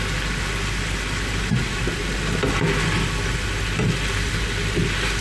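Chopped turkey and vegetables sizzling in a frying pan while being stirred with a spatula, which knocks against the pan about five times. The sizzling starts suddenly just after the beginning.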